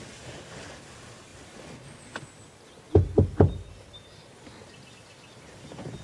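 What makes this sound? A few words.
knocking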